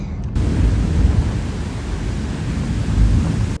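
Wind rushing through the leaves of trees, with gusts buffeting the microphone as a low rumble that swells twice. It starts about half a second in and cuts off just before the end.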